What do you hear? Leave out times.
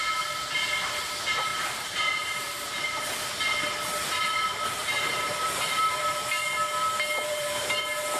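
Steam locomotive whistle sounding a steady chord of several notes.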